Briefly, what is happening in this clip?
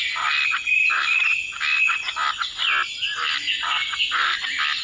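A chorus of pond frogs calling in rapid pulsing trills, with birds chirping over it.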